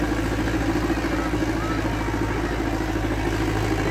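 Sonalika DI 750 tractor's diesel engine running steadily under heavy load as it drags a sandbag-weighted disc harrow, with crowd voices over it.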